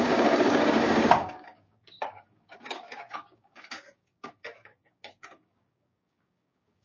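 Brother electric sewing machine stitching at speed, stopping abruptly just under one and a half seconds in. Then a run of short clicks and taps as the work is handled.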